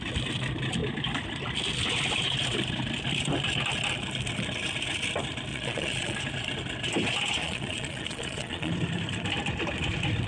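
Small wooden fishing boat's engine running steadily while trolling, with water hissing past the hull. A few short knocks sound partway through.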